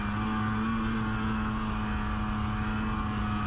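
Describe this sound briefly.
Snowmobile engine running steadily under way through deep snow.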